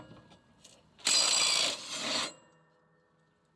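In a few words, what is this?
impact wrench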